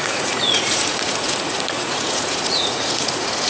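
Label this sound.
leaf litter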